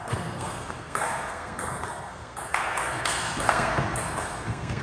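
Table tennis rally: the plastic ball clicks sharply off the rubber-faced bats and the table in quick alternation, about two hits a second.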